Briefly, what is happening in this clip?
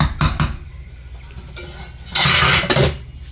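Metal ladle clinking against the sides of a large stainless steel stockpot while stirring sorrel.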